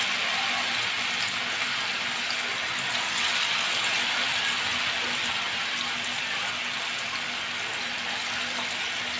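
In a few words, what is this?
deep frying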